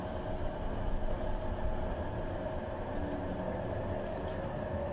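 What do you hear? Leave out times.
Inside a JR West 287 series electric limited express pulling away.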